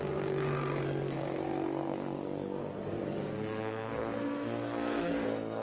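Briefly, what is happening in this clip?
Vintage DKW two-stroke racing motorcycles running past one after another, their engines rising and falling in pitch as they accelerate and go by.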